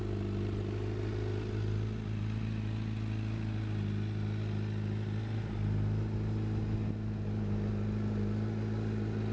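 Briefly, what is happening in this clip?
Honda CBR1000RR inline-four engine through a LeoVince titanium full exhaust, revved hard in a run of about eight quick throttle blips, each rising sharply and falling back.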